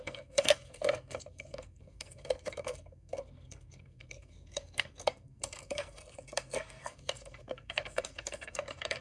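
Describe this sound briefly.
Hard plastic parts of a Dyson Pure Cool Me BP01 fan housing being handled and worked apart.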